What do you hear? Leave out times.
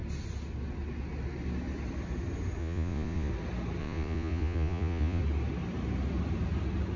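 Road traffic at an intersection: vehicle engines running with a steady deep rumble as cars and buses pull away from the light.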